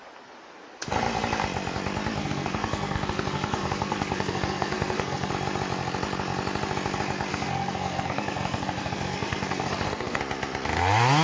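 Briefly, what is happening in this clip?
Husqvarna 550XP two-stroke chainsaw idling.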